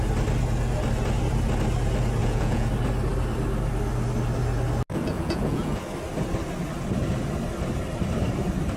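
An engine running steadily at idle, cutting off abruptly about four and a half seconds in. Rougher, uneven yard noise follows, with a sharp knock about two seconds later.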